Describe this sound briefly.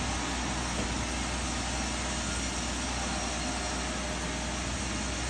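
Sawmill machinery running with a steady, dense mechanical noise. It gets louder.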